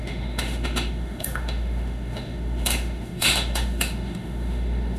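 Small eating sounds: scattered light clicks and taps, with one sharper crack a little past halfway, over a steady low hum.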